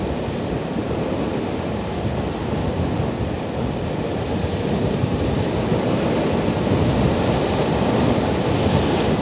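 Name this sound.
sea waves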